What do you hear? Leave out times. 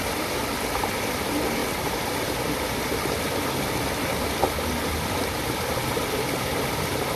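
Water rushing and splashing steadily as it spills in small cascades over rocks into a shallow stream.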